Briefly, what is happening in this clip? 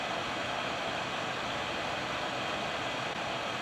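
858D hot air rework station blowing air for solder-paste reflow: a steady, even hiss with a faint steady whine, unchanged throughout.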